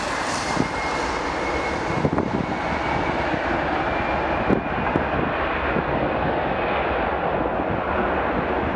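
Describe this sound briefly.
The Fokker 70's two rear-mounted Rolls-Royce Tay turbofans run at takeoff power during the takeoff roll: a loud, steady jet rush.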